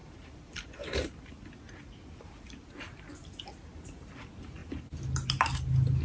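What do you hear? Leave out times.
A person eating quietly with a metal spoon: soft chewing and mouth sounds with scattered sharp clicks of the spoon against the bowl.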